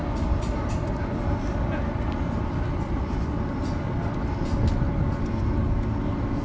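Outdoor boardwalk ambience: a steady low rumble with scattered faint clicks and ticks over it.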